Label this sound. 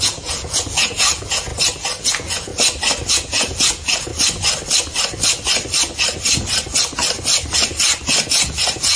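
hand plane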